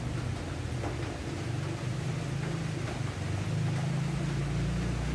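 A steady low hum, with a few faint soft ticks as pieces of sliced eggplant are laid into a pot of boiling broth.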